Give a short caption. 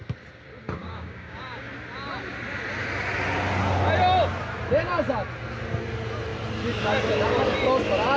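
Footballers' distant shouts and calls across the pitch, with a few sharp thuds of the ball being kicked.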